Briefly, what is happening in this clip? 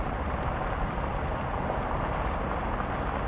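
A car speeding along a road.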